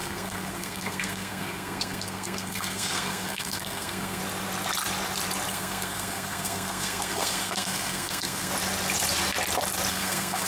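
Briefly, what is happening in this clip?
Wet squelching and knocking of hands tossing marinated chicken pieces in flour in a bowl.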